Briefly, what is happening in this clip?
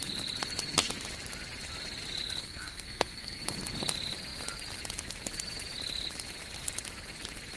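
Wood campfire crackling, with scattered sharp pops.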